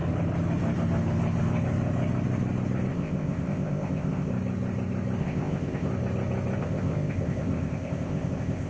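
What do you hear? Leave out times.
Rotary (Wankel) engine swapped into a Suzuki Samurai, running steadily at idle with its pitch wavering slightly now and then.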